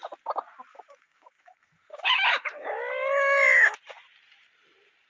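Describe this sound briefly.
Hens clucking in short calls.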